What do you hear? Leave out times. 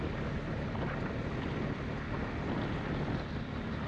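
ATV engine running steadily while riding a dirt trail, with wind noise on the microphone.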